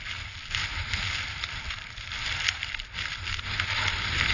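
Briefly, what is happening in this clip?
Blizzard wind gusting across a helmet camera's microphone.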